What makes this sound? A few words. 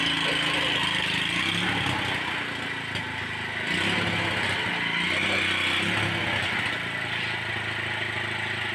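car engine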